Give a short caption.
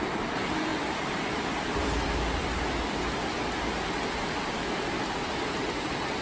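Reservoir water overflowing a concrete dam spillway and falling down its face: a steady rush of water.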